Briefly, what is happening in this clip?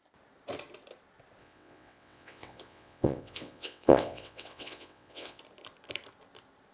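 Silicone spatula scraping cake batter out of a glass mixing bowl into a metal springform pan and spreading it, giving soft clicks and taps against the bowl and the pan.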